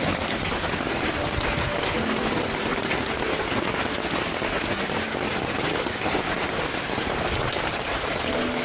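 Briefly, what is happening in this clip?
Rain falling on a camping tarp overhead: a steady dense hiss of rain with many sharp individual drop hits.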